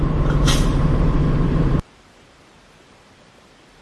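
A vehicle engine idling with a steady low hum, with a brief hiss under a second in. About halfway through it cuts off abruptly, leaving only a faint even hiss.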